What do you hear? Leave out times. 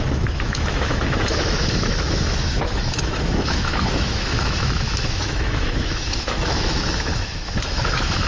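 Mountain bike descending a rough enduro trail: constant wind buffeting the microphone, with frequent sharp clicks and rattles from the bike and tyres over rocky ground.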